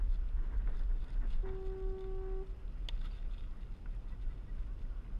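Wind buffeting the microphone as a low steady rumble. About one and a half seconds in, a single steady pitched tone lasts about a second, and a sharp click follows.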